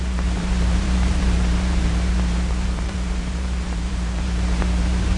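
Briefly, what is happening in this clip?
Steady hiss and low hum of an old film soundtrack, with a few faint clicks; no work sound stands out.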